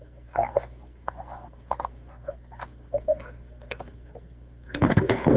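Scissors cutting through corrugated cardboard: a run of short, irregular crunching snips, getting denser and louder near the end.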